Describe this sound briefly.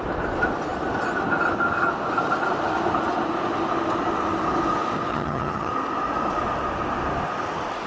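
Electric trams running over street track and curves below, with wheel-on-rail rumble and a steady high whine from the wheels.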